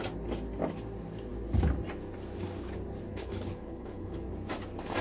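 Workshop handling sounds: scattered light clicks and knocks, a heavier thump about two seconds in, and a louder scraping rustle near the end, over a low steady hum.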